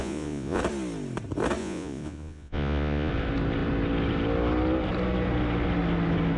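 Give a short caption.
Yamaha R1M's crossplane inline-four through a decat Black Widow carbon slip-on exhaust, revved at standstill in a series of sharp throttle blips.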